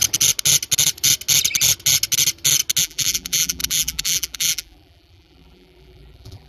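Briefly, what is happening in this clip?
Budgerigar chicks in the nest begging.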